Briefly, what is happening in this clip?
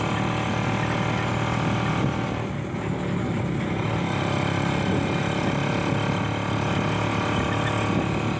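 Kawasaki HD3 motorcycle of a sidecar tricycle under way, heard from the sidecar: the engine rises in pitch as it pulls up through the gears.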